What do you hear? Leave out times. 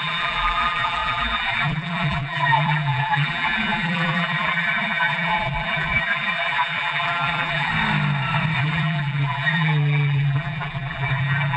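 Ferrari 430 GT Cup race car's V8 engine at full racing effort, heard from inside the cockpit. The engine pitch climbs and drops repeatedly over the lap as it accelerates, shifts and slows for corners.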